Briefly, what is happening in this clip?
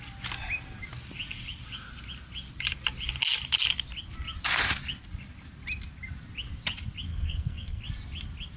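Hand tools working on the connecting-rod bolts of a bared engine bottom end: runs of fast, even clicking, with a few louder metallic clanks and scrapes.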